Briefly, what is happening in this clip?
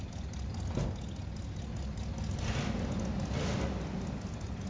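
Chevrolet El Camino's engine idling with a steady, pulsing low exhaust rumble that grows a little louder.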